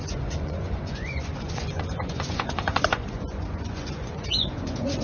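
Rustling with a quick run of sharp clicks and two brief high chirps; near the end a cat starts a low, wavering yowl.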